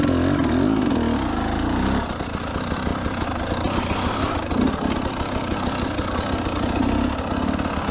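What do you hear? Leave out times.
Motorcycle engine running under way, its pitch rising and falling as the throttle is opened and rolled off.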